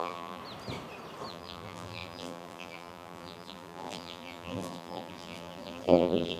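Chickens clucking faintly, with many quick, high, falling chirps throughout; the loudest cluck comes about six seconds in.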